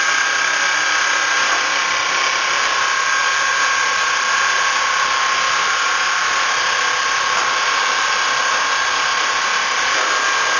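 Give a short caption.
ABM double-needle quilting machine running, its two-needle sewing head stitching across the quilt frame.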